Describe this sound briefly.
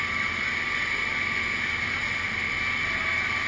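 Amphibious truck running steadily while afloat, its engine and the water rushing along the hull making a continuous, unchanging noise.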